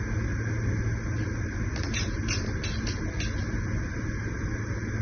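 Steady low hum of running test-bench equipment, with a scattering of faint, sharp clicks: a few between about one and a half and three and a half seconds in and several more near the end.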